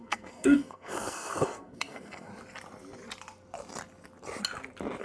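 Close-up mukbang eating sounds: ramyeon noodles slurped into the mouth, then crunchy bites and wet chewing, in a run of short clicks and smacks. A brief hum comes just under half a second in.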